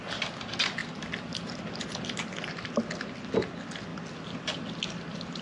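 Small Cavapoo dog eating a soft homemade venison-hamburger meal: irregular chewing and licking smacks, with two louder short knocks about two and a half and three and a half seconds in, over a low steady hum.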